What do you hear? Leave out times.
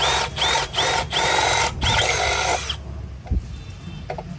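Milwaukee M12 Fuel brushless cordless drill run in short trigger bursts while drilling into a steel plate with a twist bit.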